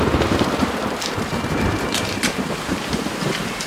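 Rain falling heavily, with a low rumble under it and a few sharp taps on top. It starts suddenly.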